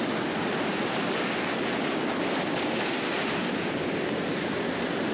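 Small surf breaking and washing up onto a sandy beach, a steady rush of water.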